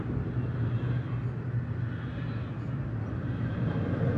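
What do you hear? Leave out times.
Double-stack intermodal freight train's container cars rolling past: a steady noise of steel wheels running on the rails.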